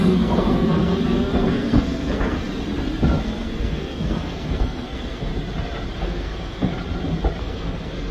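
Steam train of a GWR Hall-class locomotive and coaches pulling out, rumbling steadily as the carriages roll past with a few wheel clicks over the rail joints. The sound slowly fades as the locomotive draws away.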